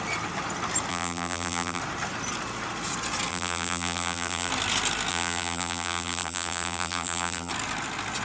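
Small crawler bulldozer's diesel engine running steadily under load as it pushes soil, with added rattle from about three seconds in.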